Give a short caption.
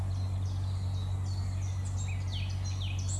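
Small birds chirping and singing in quick, short notes, with a steady low hum underneath.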